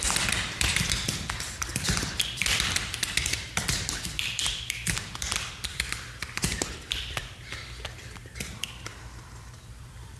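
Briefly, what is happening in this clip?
Three vocalists making quiet mouth clicks and taps with breathy, whispered sounds, in an extended-technique vocal piece.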